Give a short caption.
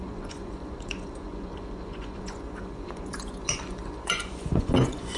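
A person chewing a mouthful of mac and cheese, with faint small clicks over a steady low room hum.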